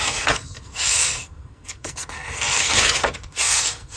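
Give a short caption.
Paint-coated paper pages of a hand-bound art journal being turned and smoothed flat by hand.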